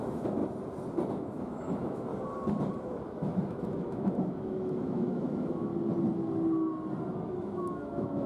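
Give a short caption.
Keisei electric commuter train heard from inside the car, its wheels running on the track with a few knocks.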